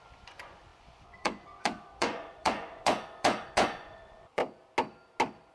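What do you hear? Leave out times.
Claw hammer driving poultry-net staples over steel remesh wire into a wooden post.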